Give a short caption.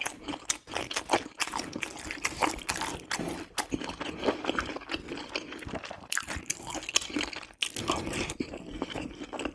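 Close-miked chewing and mouth sounds of a person eating spicy stir-fried baby octopus and beef large intestine: a rapid, uneven run of small wet clicks and smacks.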